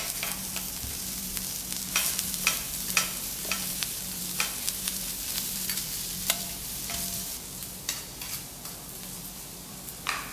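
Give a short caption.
Vegetables sizzling on a teppanyaki steel griddle, with frequent sharp clicks and taps of metal spatulas on the plate as they are turned and moved. A steady low hum runs underneath.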